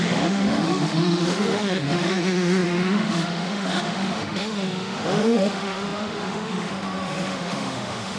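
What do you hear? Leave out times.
Several 125cc two-stroke motocross bikes racing. Their engines rev up and drop back again and again as riders accelerate out of turns and shift through the gears, over a steady drone from other bikes elsewhere on the track.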